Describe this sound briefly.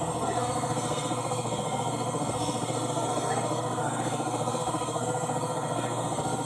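An engine idling steadily at an unchanging speed.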